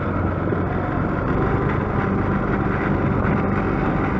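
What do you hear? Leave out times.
Small gasoline engine of a homemade motor-dog tracked snow tug running steadily under load as it pulls a sled over snow.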